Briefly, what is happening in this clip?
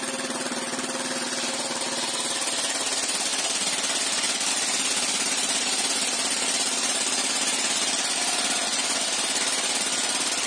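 Engine-driven circular sawmill ripping planks: the engine runs steadily under load while the blade cuts through the timber with a constant hiss.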